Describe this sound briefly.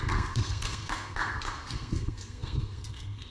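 Footsteps on a stage floor.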